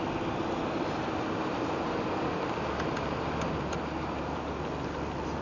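1992 first-generation Toyota Aristo driving slowly, heard from inside the cabin: steady engine and road noise, with a low hum that grows a little stronger about halfway through and a few faint clicks.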